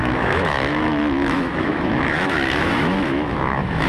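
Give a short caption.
Suzuki RM-Z450 motocross bike's four-stroke single-cylinder engine at race pace, revving up and down again and again through gear changes and the throttle.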